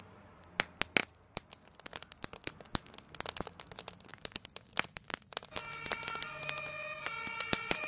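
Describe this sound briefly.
A burning garden shed cracks and pops in sharp, irregular snaps. An emergency vehicle's siren alternates between pitches.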